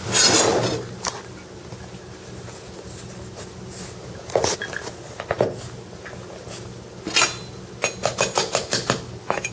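Metal measuring cup clinking and tapping against a plastic flour tub as flour is scooped and levelled off with a plastic spatula. There are a couple of sharp clicks, then a quick run of about a dozen light taps in the second half, with scraping and rustling between them.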